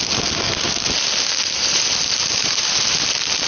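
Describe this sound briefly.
Wood fire crackling under a flat rock on which octopus is cooking, with a steady sizzling hiss and many small pops.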